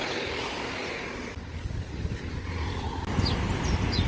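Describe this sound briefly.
Outdoor ambience.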